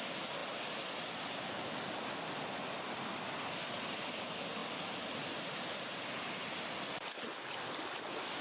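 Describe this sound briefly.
Sea surf breaking and washing up a sandy beach: a steady rush of water.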